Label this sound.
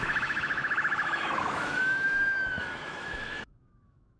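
siren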